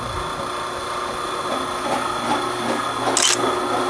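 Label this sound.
drain cleaner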